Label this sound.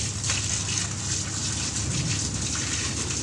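water tap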